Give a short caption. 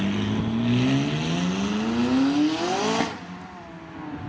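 Several sports cars accelerate hard away from the spot one after another.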